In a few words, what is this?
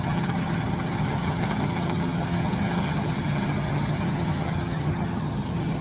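combine harvester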